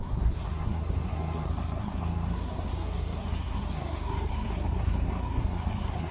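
Avtoros Shaman 8x8 amphibious vehicle's diesel engine running at a steady speed as it drives through the sea, a constant low drone.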